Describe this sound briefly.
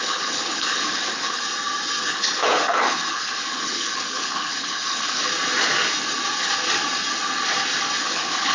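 Lemon halves being pressed and twisted by hand on a plastic citrus reamer. Scattered short knocks and clatters of the juicer and lemons against the counter, about half a dozen, over a faint steady hum.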